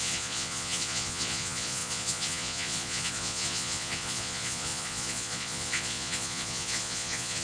Soundscapes > Nature
Autumn downpour log-cabin Axelfors part 2
Autumn downpour on the wood terrace at log-cabin deep in the forest just outside Axelfors Sweden. Stream-flow. Close to motorway. On a windy day. Sound of rain-drops from the tile rooftop. Original field-recording.
Autumn, backwoods, downpour, field-recording, forest, log-cabin, nature, rain, rain-drops, rainstorm, rooftop, Scandinavia, Sweden, torrent, wilderness, windy, woodlands